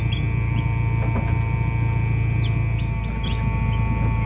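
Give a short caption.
Newly hatched chicks peeping in scattered clusters of short, high cheeps over the steady hum of an egg incubator, with a few sharp clicks.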